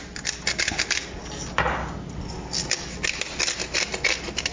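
Handheld salt or pepper grinder being twisted over salmon fillets: runs of quick, dry clicking grinds, with one louder knock about two seconds in.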